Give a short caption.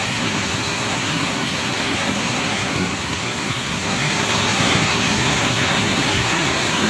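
Floodwater rushing out through open dam spillway gates.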